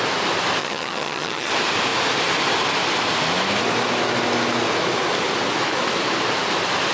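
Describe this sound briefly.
Steady outdoor hiss of storm-weather ambience, fairly quiet.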